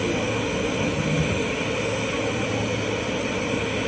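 Glassworker's bench torch burning steadily, a constant rushing hiss of the gas flame.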